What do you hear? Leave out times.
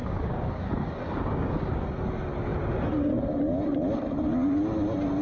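Dirt bike engine under way on a dirt trail, its revs rising and falling again and again as the rider rides through the gears, over steady wind rush.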